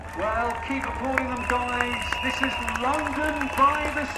The finishing line at the first Brighton Marathon. A slightly irritating event commentator!
18 April 2010, 12:30